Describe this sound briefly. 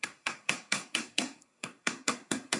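Small hammer tapping thin nails into a plywood board.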